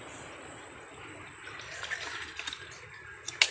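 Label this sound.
fishing reel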